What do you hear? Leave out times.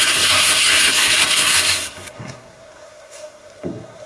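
Wood lathe spinning while tools cut the turning workpiece.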